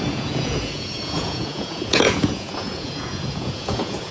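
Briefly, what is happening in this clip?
Cutlery clinking and scraping on a ceramic plate: a handful of short sharp clicks.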